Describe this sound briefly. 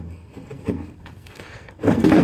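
Metal exhaust tube centrepiece of a snowmobile being worked free of the chassis: a run of knocks, clunks and scrapes of the pipe against the frame.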